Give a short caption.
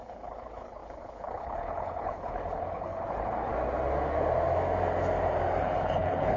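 GAZ-66 four-wheel-drive truck's engine working hard under load on a steep climb up a snowy, muddy bank.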